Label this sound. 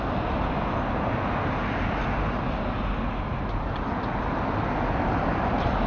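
traffic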